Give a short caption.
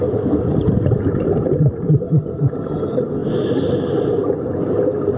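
Underwater sound of scuba divers breathing through their regulators.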